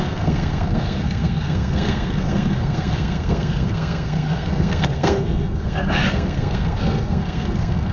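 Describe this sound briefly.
Steady low rumble of wind and road noise on a racing bicycle's camera microphone while climbing, with a few brief sharp clicks.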